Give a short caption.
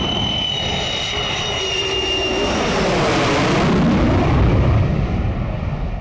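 Hellenic Air Force F-4E Phantom II's twin J79 turbojets on landing approach.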